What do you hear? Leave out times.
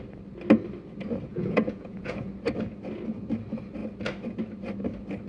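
Hands working inside a guitar amplifier's chassis close to the microphone: irregular clicks, taps and rustles of fingers on metal and parts, over a low steady hum.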